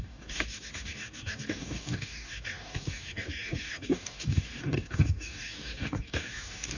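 Hands rubbing and pressing a sheet of paper down onto a stamping platform: a continuous run of short, irregular scuffing strokes with soft knocks.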